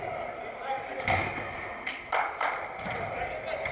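Football being struck in five-a-side play: three sharp thuds, one about a second in and two close together past the middle, over players' indistinct shouts and talk.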